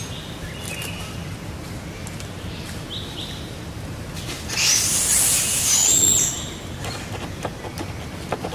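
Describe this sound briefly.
Macaque monkey screeching in two shrill, high-pitched bouts.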